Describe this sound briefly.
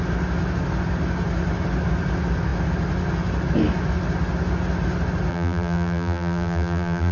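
A steady low rumble.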